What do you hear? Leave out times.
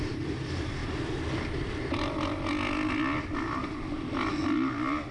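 450cc four-stroke motocross bike's single-cylinder engine running under load around the track, its revs rising and falling repeatedly with the throttle, over a heavy rush of wind on the microphone.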